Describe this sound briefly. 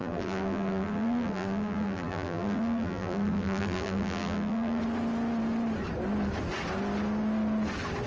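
Rally car engine heard from inside the cabin, driven hard at high revs. The pitch drops briefly and climbs again many times through the stretch as the driver lifts and changes gear.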